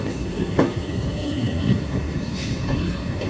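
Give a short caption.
Indian Railways express coach running on the track, heard from the open doorway.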